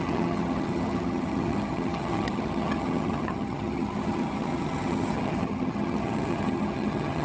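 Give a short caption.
Excavator engine running steadily while it holds a concrete septic tank section on a chain.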